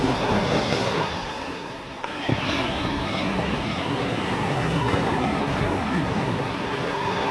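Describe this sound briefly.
Small Pacific Ocean waves breaking on a sandy beach and washing up the shore, the surf swelling and ebbing.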